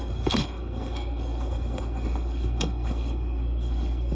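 Rustling and handling noise as bags are moved about, with a sharp knock about half a second in and a lighter click a little past the middle.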